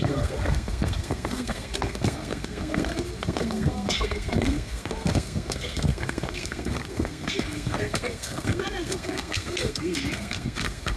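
Footsteps on stone steps and paving: irregular hard clicks, with people talking in the background.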